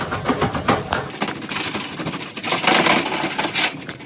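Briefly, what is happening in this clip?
Rapid, uneven scratching and clicking of hand work on a part.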